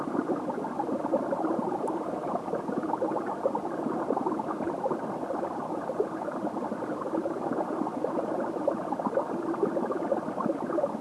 Soundscapes > Nature
Underground water Jiptik
16/08/25 - Alay Mountains, Kyrgyzstan Recording of a stream flowing under the rocks. Sadly a lot of self-noise from microphone Zoom H2N
mountains, river, stream, water